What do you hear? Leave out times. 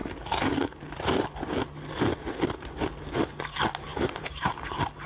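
Close-up crunching and chewing of frozen shaved ice: crisp, irregular bites and grinding crunches, one after another.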